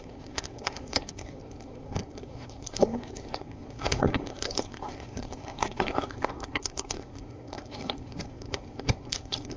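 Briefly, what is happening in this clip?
Scattered small clicks, taps and scrapes of hands fitting internal parts and connectors back into an opened laptop.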